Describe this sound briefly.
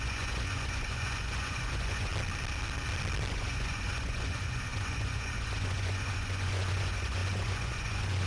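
Sports car driving at a steady speed, heard from a hood-mounted camera: a steady low engine drone under heavy wind rush on the microphone.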